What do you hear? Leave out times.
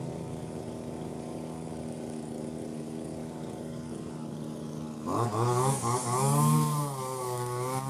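Ogawa 26cc two-stroke brush cutter with a trimmer head and 2.2 mm round nylon line.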